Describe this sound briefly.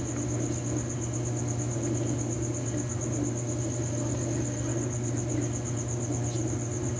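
Crickets chirping in a continuous high trill, over a low steady hum.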